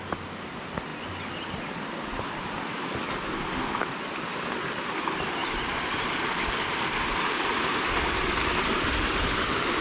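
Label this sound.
stream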